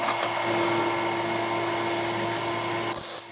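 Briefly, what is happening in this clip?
Square steel tubing and steel plate being handled and set in place on a steel welding table, with intermittent scraping and knocking of metal on metal over a steady hum.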